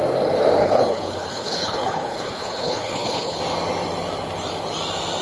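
Electric motor of a WLtoys A959 RC car whining as it drives and speeds up, rising and falling twice, over a steady outdoor rumble.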